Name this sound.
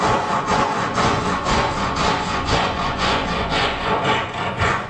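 handsaw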